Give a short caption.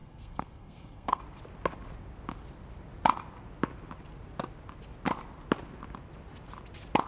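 Tennis ball hit over and over against a practice wall.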